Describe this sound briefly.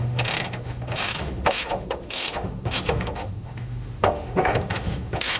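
Socket ratchet wrench clicking in quick runs as a bolt on the bay door's strut bracket is tightened.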